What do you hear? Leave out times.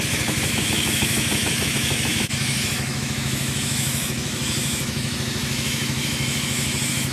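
Electric angle grinder running with an abrasive disc grinding a steel knife blade: a steady motor hum under a harsh hiss. The sound shifts abruptly a few times.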